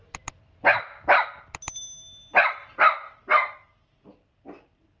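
A dog barking five times in quick pairs, followed by two fainter barks. There are short clicks near the start and a bright bell-like ding about two seconds in.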